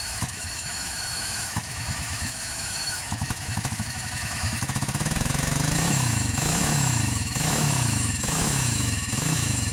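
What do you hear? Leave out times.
Aermacchi racing motorcycle's horizontal single-cylinder engine being started.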